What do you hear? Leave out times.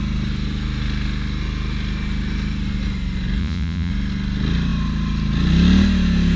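ATV (quad bike) engine running under load off-road, its note rising and falling with the throttle.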